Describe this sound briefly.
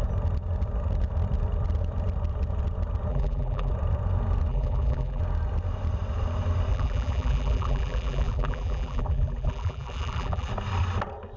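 Steady low rumble of wind buffeting an action camera's microphone and bicycle tyres rolling over brick and cobbled paving.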